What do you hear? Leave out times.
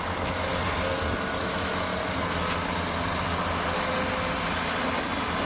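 Heavy diesel engine of a Volvo EC480D L crawler excavator running steadily under load as it digs and swings, with several held engine tones, and a tipper truck's engine running alongside.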